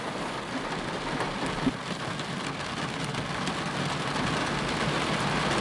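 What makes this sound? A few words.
rain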